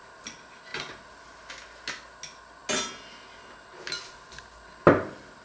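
Kitchenware being handled on a wooden counter: a string of separate clinks and knocks, with a short scraping clatter about two and a half seconds in. The loudest knock comes a bit over four and a half seconds in, as a ceramic mug is set down on the wood.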